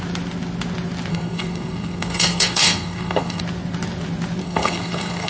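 Utensils knocking and scraping against a stainless steel pan while fried rice is stirred. There are three sharp knocks close together about two and a half seconds in, then softer scraping near the end.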